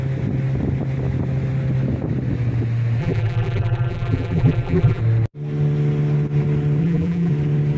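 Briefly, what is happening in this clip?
An engine running steadily at an even speed as a continuous drone, with wind on the microphone.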